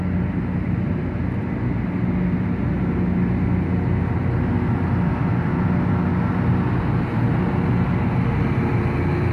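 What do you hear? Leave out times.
Loram rail grinder passing close by: its diesel engines hum steadily under the grinding stones scraping along the rail.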